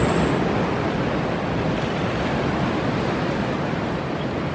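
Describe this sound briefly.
Outdoor wetland ambience: a steady high-pitched insect drone over a soft rushing background.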